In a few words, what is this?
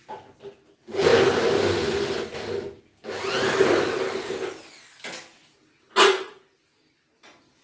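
drill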